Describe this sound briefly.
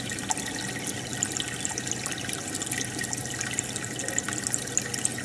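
Aquarium air bubbler and filter running: steady bubbling and trickling water with a faint, steady low hum from the pump.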